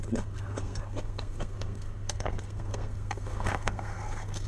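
Close-miked eating sounds: wet chewing, lip smacks and small mouth clicks at an irregular pace while eating soft rice porridge with kimchi, over a steady low hum.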